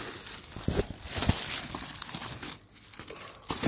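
Plastic wrapping crinkling and packaging rustling as items are handled by hand in a cardboard shipping box, irregular and crackly, with a short lull about two and a half seconds in.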